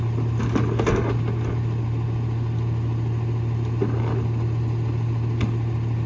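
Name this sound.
garbage truck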